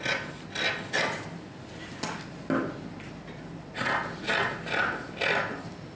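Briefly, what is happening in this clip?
Fabric scissors snipping through a layer of fabric and its lining, cut together.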